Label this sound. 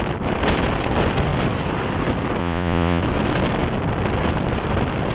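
wind noise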